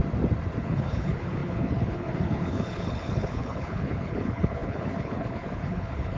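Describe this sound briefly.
Wind buffeting the microphone in uneven gusts, with a faint steady hum underneath.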